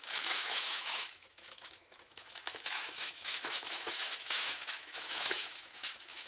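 Gift wrapping paper being torn and crumpled by hand as a present is unwrapped: irregular rustling and ripping, with a brief lull about one and a half seconds in.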